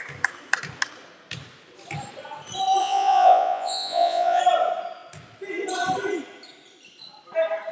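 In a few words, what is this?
basketball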